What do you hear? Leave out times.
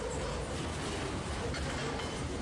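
Freight train of container flat wagons rolling past at close range, steel wheels clicking over the rail joints amid a steady, loud running noise.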